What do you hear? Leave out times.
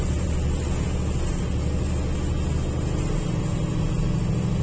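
Cummins ISL8.9 diesel engine of an ADL Enviro500 MMC double-decker bus pulling hard up a slope, heard inside the upper-deck cabin as a steady drone with road noise. Its note shifts a few times along the way.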